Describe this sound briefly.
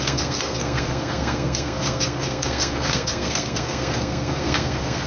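Grooming shears snipping through a dog's thick coat.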